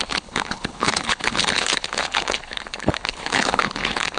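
Irregular crinkling and crackling rustle, dense and close, thickest about half a second in and again near the end.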